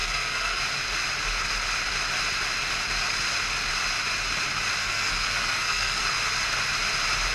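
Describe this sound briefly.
Motorcycle cruising at a steady speed: an even engine drone under the rush of wind and road noise, with wind buffeting the handlebar-mounted microphone.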